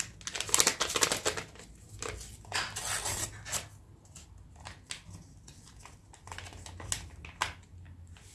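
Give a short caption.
Sachets of pectin crinkling and tearing open, and pectin powder being stirred into sugar in a bowl: a run of short scrapes and rattles with pauses between.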